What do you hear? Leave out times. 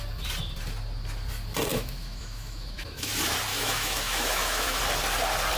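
Straw broom sweeping across a concrete floor.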